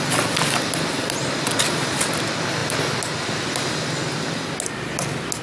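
About a dozen sharp, irregular clicks over a faint steady background.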